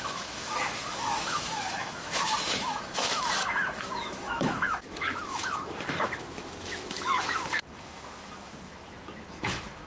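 Domestic fowl clucking and calling in many short wavering calls, with a few sharp knocks; the calls cut off abruptly about seven and a half seconds in.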